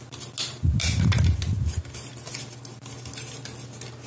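Black plastic Raspberry Pi 3 case being handled and its lid snapped into place. Two sharp plastic clicks come about half a second and a second in, with low rubbing handling noise for about a second after, then light ticks of the plastic being turned in the hands.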